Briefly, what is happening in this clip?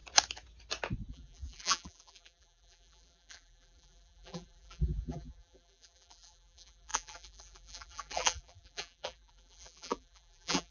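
Plastic tubs of store-bought slime being opened and handled: irregular sharp clicks, taps and crackles of the plastic lids and tubs, with tearing sounds as the slime is peeled out of its container.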